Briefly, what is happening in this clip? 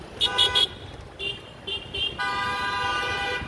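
Vehicle horns honking in busy street traffic.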